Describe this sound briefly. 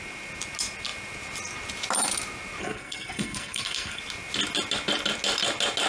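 Small hand tool cutting open plastic on a model-railway decoder, heard as scattered sharp clicks and snips.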